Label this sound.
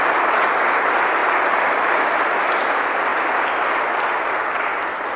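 applause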